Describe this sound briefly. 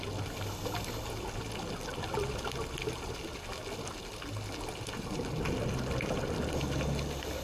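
Underwater sound picked up by a camera in a waterproof housing.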